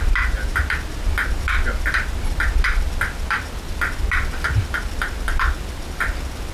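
Table tennis rally: a ping pong ball clicking sharply off the table and the paddles in turn, about three clicks a second without a break.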